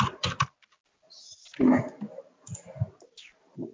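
Typing on a computer keyboard: a quick run of keystrokes in the first second, then a few scattered ones later.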